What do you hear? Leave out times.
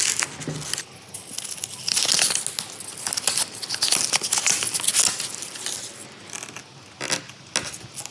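Hook-and-loop (Velcro) tape being ripped apart and pressed together by hand, in several short runs of ripping noise with quick crackling clicks between.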